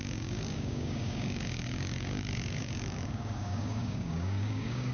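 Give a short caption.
ATV engine running close by at steady throttle.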